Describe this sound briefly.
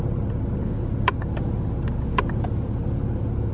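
A steady low rumble, like a running motor or traffic, with a few sharp clicks.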